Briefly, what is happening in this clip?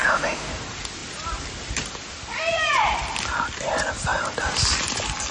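Children whispering in hushed voices.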